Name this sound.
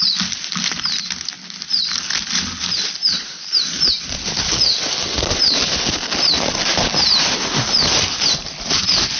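cuckoo chick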